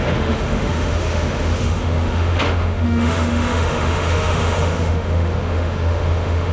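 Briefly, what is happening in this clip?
Volvo EC210BLC excavator's diesel engine running steadily under working load, with a deep continuous hum.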